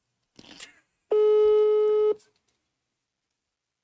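Ringback tone from a mobile phone on speaker held up to a microphone: one steady mid-pitched beep about a second long, the signal that the call is ringing at the other end (Brazil's one-second ringing tone).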